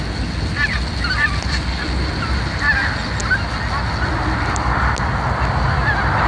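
A flock of geese honking as it takes off and flies over, with a cluster of short calls in the first half, over a steady low background rumble.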